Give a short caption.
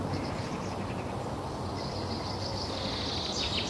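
Small birds chirping and singing in short repeated phrases over a steady low hum and background hiss.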